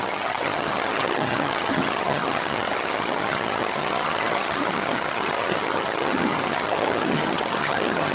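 Steady rush of a shallow river running over a gravel bar, with a few faint clicks.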